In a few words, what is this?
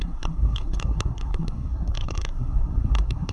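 dashcam crackle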